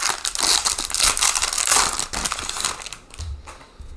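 Foil wrapper of a baseball-card pack crinkling and tearing as it is handled and opened. Dense crackling that dies away about three seconds in.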